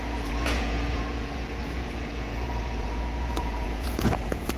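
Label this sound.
vehicle engine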